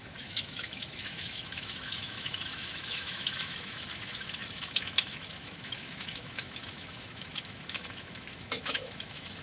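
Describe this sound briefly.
Food sizzling in a pan.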